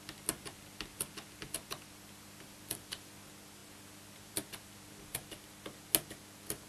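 Hand piercing tool pricking holes in cardstock through a plastic piercing template, a sharp tick with each hole, one to three a second at an uneven pace, pausing for a second or so about halfway through.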